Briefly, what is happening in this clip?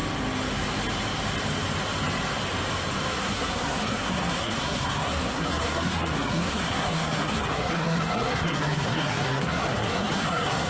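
Street traffic.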